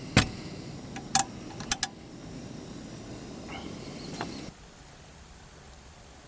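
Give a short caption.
Liquid poured from a metal flask into a small cooking pot, in a few separate pours.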